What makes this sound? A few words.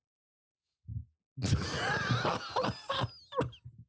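human voice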